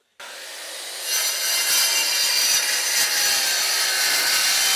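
Handheld electric circular saw running and cutting through a rough wooden board. It grows louder about a second in as the blade bites into the wood, holds a steady whining cut, and cuts off near the end.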